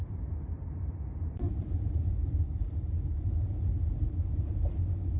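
Steady low road and engine rumble heard from inside a moving car's cabin. A little over a second in, a thin hiss joins it.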